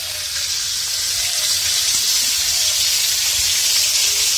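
Cauliflower pieces sizzling as they fry in hot oil in a pan on a wood-fired clay stove, a steady hiss.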